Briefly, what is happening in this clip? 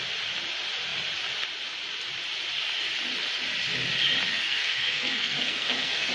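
Steady hiss of rain falling on a city street, with traffic passing on the wet road.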